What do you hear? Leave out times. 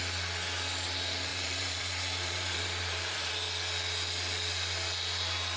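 Electric paint polisher running steadily while machine-polishing a car hood.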